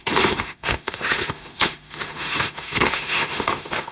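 Paper banknotes rustling and crinkling as they are handled and slid into cash envelopes, with scattered light clicks and one sharper click about one and a half seconds in.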